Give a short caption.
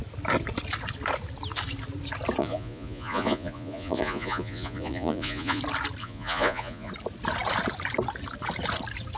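Hands squelching and splashing in shallow muddy rice-field water while groping through the mud for fish, with irregular wet slaps and sloshes over a steady low rumble.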